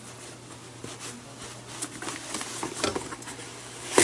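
Leather glove lace being threaded with a lacing needle through the fingertip holes of a Rawlings Pro Preferred glove: faint rustles and small clicks, then a short loud hiss near the end as the lace is drawn through the leather.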